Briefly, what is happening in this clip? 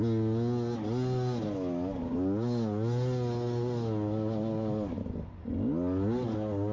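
Beta 300 two-stroke enduro motorcycle revving hard.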